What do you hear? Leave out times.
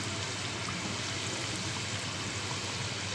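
Kajjikayalu, small flour dumplings stuffed with coconut and jaggery, deep-frying in hot oil in a steel pan: a steady bubbling sizzle.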